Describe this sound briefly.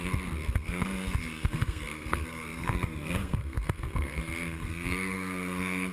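Dirt bike engine being ridden, its revs rising and falling again and again as the throttle opens and closes.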